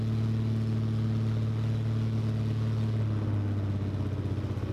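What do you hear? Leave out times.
Rebuilt Lycoming O-540 six-cylinder, air-cooled, horizontally opposed aircraft engine running on a test stand. It runs steadily.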